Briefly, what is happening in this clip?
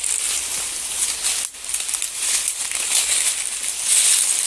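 Footsteps crunching and rustling through dry leaf litter, a run of irregular crackles over a steady high hiss.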